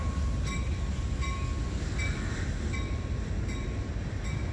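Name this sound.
train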